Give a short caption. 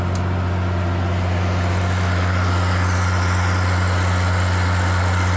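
Tractor engine running steadily, a constant low drone that holds the same pitch throughout.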